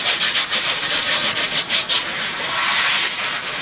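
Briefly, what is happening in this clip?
Onboard audio from inside a NASCAR stock car as it slides sideways in a crash.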